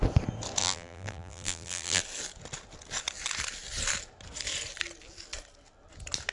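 Cardboard-and-plastic blister packing of a pellet tin being torn and crinkled open by hand: a quick run of irregular rips and crackles that thins out near the end.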